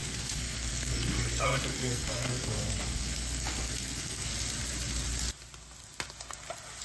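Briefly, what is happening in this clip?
Slices of Armour Treet luncheon meat sizzling as they fry in a nonstick pan, with a low rumble underneath.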